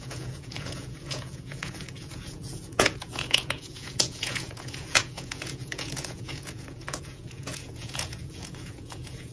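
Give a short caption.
Soft blocks of gym chalk being crushed by hand into a bowl of cornstarch powder.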